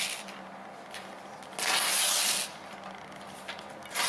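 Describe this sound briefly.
Sheets of paper being torn slowly close to a microphone.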